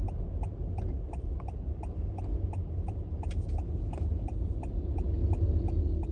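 Car turn-signal indicator ticking steadily, a little under twice a second, over the low rumble of engine and road noise inside the car's cabin while the car turns.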